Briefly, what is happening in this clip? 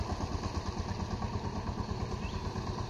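Single-cylinder diesel engine of a two-wheel power tiller running steadily with a fast, even beat as the machine drives along.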